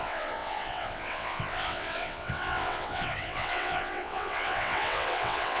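Basketball game in a gym: the crowd's chatter with the ball thudding on the hardwood floor a few times, and the crowd noise swelling near the end.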